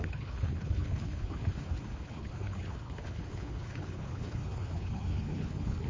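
Steady outdoor noise by a pond: a low rumble of wind and handling on a phone microphone, under a light even patter of water.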